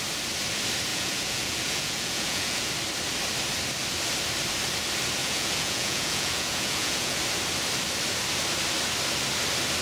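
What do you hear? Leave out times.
The Trümmelbach Falls, glacier meltwater pouring down through a rock gorge inside the mountain.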